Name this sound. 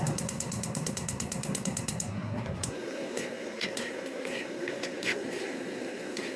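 ratchet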